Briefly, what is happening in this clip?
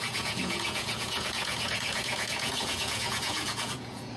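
Wooden hand-drill spindle spun back and forth in the notch of a wooden hearth board.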